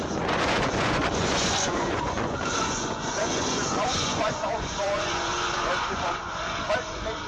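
A drift car's engine held at high revs as the car slides sideways through a corner, loud and continuous.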